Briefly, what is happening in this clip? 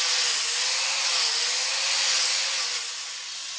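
4.5-inch angle grinder with a 14-tooth Lancelot carving wheel cutting into a wooden plank: a steady motor whine that dips in pitch each time the wheel bites into the wood, over a dense hiss of flying chips.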